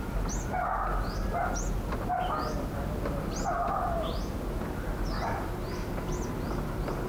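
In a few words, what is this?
tailorbird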